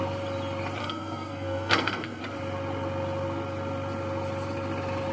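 Diesel engines of a JCB backhoe loader and a Mahindra 575 DI tractor running steadily while the loader tips a bucket of soil into the tractor's trolley, with a steady high whine over the engine hum and a single sharp clank about one and a half seconds in.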